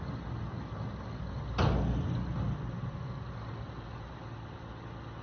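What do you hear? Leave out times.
Scania P380 8x4 dump truck's diesel engine running while the tipper body is raised hydraulically.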